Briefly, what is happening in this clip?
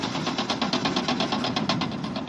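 Caterpillar D6N LGP crawler dozer's diesel engine running with dense track clatter.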